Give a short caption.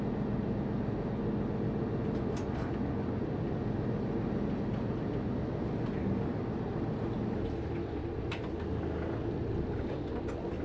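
Large bus engine running as the bus drives, heard from inside the cabin, with a few sharp clicks and rattles.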